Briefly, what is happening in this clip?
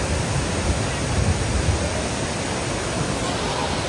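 Cascading waterfall: a steady rush of water spilling over mossy rock ledges, with a low rumble under it.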